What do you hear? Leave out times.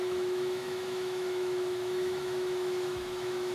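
Vacuum cleaner switched on.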